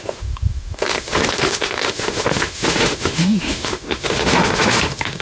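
Glossy plastic shopping bag crinkling and rustling as it is tipped and shaken to empty it, with a run of irregular crackles.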